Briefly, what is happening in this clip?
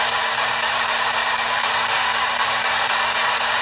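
P-SB7 spirit box scanning through radio frequencies: a steady hiss of static, with a faint low hum under it.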